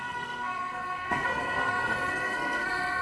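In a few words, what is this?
siren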